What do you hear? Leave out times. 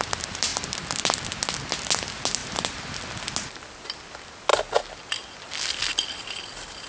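Campfire crackling, with many sharp pops as the burning wood throws sparks.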